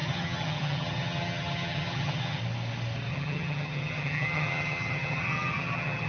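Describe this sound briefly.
A steady low mechanical hum, unchanging throughout, with faint wavering tones above it.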